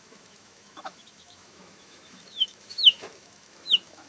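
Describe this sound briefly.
Two-week-old chick peeping.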